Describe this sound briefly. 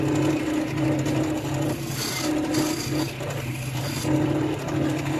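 Wood lathe motor running with a steady hum while a gouge cuts into a spinning cherry goblet blank, the edge scraping and shaving the wood.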